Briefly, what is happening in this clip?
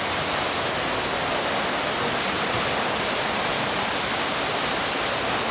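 Water from an artificial rock waterfall pouring steadily into a swimming pool: a constant rushing splash.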